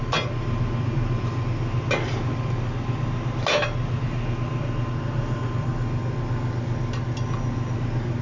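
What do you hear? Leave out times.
Scattered clinks and knocks of parts being worked back into a frozen beverage machine's stainless steel barrel during reassembly: a few early.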